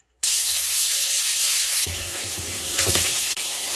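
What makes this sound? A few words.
water tap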